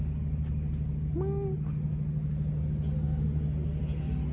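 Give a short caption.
Steady low outdoor rumble.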